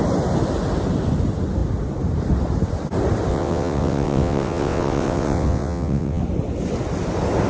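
Small waves breaking and washing up on a sandy shore, a steady surf noise, with wind buffeting the microphone.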